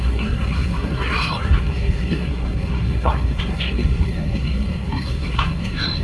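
Harbour water lapping and splashing close by, small irregular splashes and drips over a steady low rumble.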